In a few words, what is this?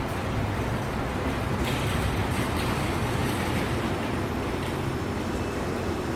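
ambient rumble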